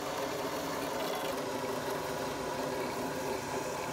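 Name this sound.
drill press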